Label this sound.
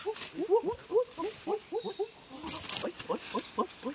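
animal calls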